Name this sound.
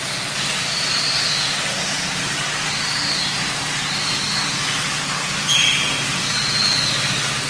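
otter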